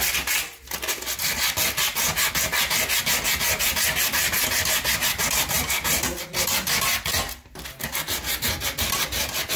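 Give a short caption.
Hand sanding of a steel sword blade with sandpaper.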